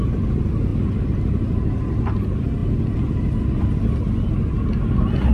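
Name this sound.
motorcycle engine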